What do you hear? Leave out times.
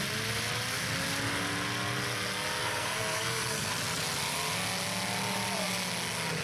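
Several demolition derby cars' engines running hard and revving through open exhaust headers, a continuous loud din with overlapping engine notes rising and falling as the cars accelerate and back off.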